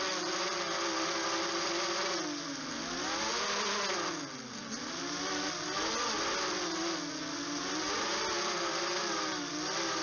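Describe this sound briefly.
Brushless motors and propellers of a ZMR250 mini quadcopter with DYS BE1806 motors, heard from the onboard camera: a steady buzzing whine that rises and falls in pitch with the throttle, dipping and climbing sharply several times.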